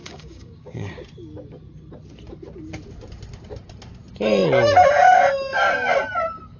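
A rooster crows once, a single crow of about two seconds beginning about four seconds in, its pitch dropping at the start and then holding.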